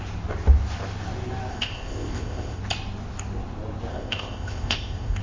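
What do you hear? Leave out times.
Close-up eating sounds: scattered wet clicks and smacks from chewing and from fingers squishing rice and curry in the bowl, over a steady low hum.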